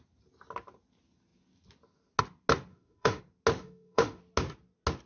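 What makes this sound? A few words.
knife chopping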